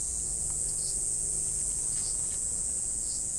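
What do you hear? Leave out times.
Outdoor ambience.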